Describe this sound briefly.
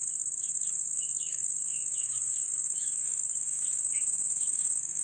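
A steady, high-pitched drone of calling insects, with many short bird chirps scattered through it.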